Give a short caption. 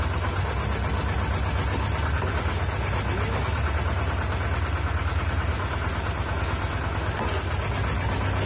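Homemade mini excavator's engine running steadily while its hydraulic dozer blade is lowered to the ground and raised again.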